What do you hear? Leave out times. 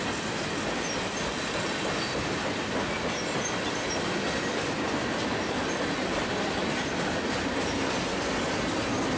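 Freight cars of a passing freight train rolling by close at hand: a steady, loud rolling noise of steel wheels on rail with faint, brief high-pitched wheel squeals now and then.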